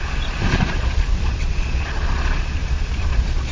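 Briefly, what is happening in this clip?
Wind and sea noise on a boat at open sea: a steady low rumble of wind on the microphone under a faint hiss of water.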